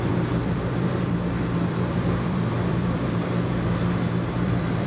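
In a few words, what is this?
hair clipper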